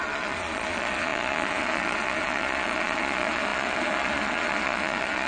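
Chinese metal lathe running steadily under cut, its tool turning down metal bar stock.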